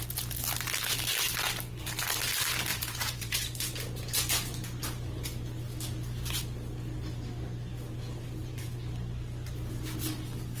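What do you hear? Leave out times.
Foil Pokémon booster pack wrapper being torn open and crinkled.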